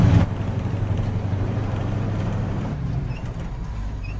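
Truck engine running steadily while driving, heard from inside the cab. It is louder for the first half-second, then drops abruptly to a lower, even hum. Two faint high chirps come near the end.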